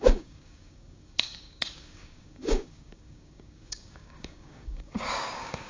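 A few short sharp clicks and taps from handling a small perfume sample vial and a paper test strip, then, about four and a half seconds in, a long sniff as the strip is smelled.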